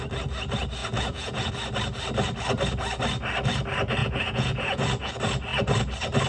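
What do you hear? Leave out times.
Jeweller's piercing saw cutting at a wooden bench pin with rapid, even back-and-forth strokes.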